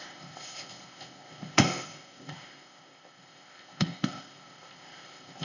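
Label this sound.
body falling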